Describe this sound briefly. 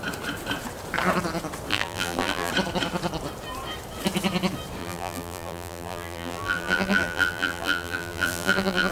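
Goats calling in a series of short bleats.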